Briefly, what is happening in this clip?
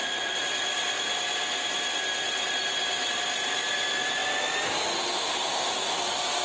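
A few handling clicks and knocks.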